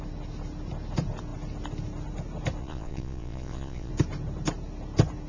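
Steady low rumble of a car's engine and road noise heard inside the cabin, with a faint hum, broken by five sharp clicks at uneven intervals, the loudest near the end.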